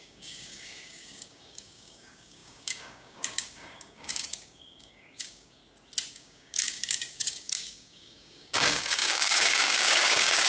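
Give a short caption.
Thin clear plastic packaging bag crinkling and crackling as it is unwrapped by hand.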